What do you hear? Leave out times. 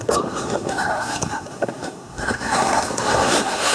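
A small cardboard box being handled and opened by hand, and a motor lifted out of its foam insert: irregular scrapes, rustles and light knocks.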